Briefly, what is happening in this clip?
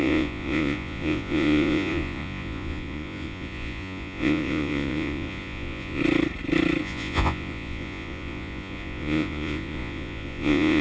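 Dirt bike engine under riding load on rough trail, the throttle opened and closed in short bursts so the engine note keeps swelling and dropping.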